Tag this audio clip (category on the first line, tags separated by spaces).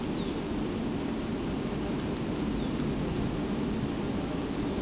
Soundscapes > Nature
phenological-recording raspberry-pi nature sound-installation modified-soundscape weather-data natural-soundscape Dendrophone alice-holt-forest artistic-intervention data-to-sound soundscape field-recording